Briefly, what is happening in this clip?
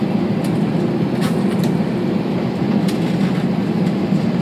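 Steady low rumble inside an airliner cabin as the plane taxis on the ground.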